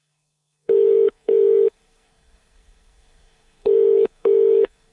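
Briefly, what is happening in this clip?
Australian telephone ringback tone heard down the phone line.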